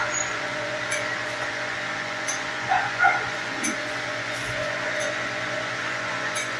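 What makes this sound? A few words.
dog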